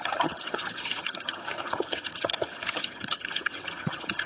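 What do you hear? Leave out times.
Water heard through an underwater camera while snorkeling over a reef: a steady hiss crackling with many tiny clicks.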